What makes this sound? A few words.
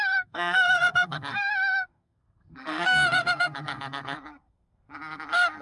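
goose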